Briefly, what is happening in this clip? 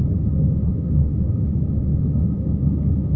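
Airbus A319 cabin noise during the climb after takeoff: a steady low rumble of the jet engines and the airflow past the fuselage, with a faint steady whine above it.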